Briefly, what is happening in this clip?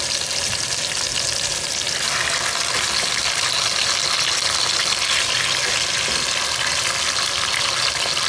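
Veal eye round searing in hot oil in an enamelled cast-iron Dutch oven on medium-high heat, a steady sizzle as the meat browns.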